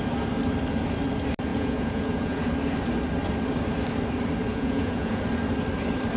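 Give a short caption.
Steady low rumbling kitchen noise with a faint hum over it.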